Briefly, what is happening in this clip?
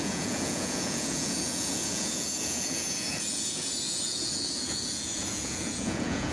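Freight train of hopper and tank cars rolling by: a steady rumble of steel wheels on the rails, with thin high-pitched wheel squeals that come and go.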